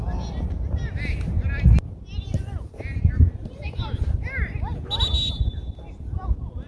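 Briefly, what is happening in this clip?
Youth soccer players and spectators shouting across the field over steady wind rumble on the microphone.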